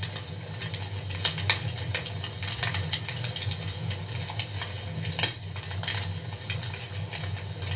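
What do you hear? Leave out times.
Wood fire crackling in a fireplace: irregular sharp pops and snaps scattered throughout.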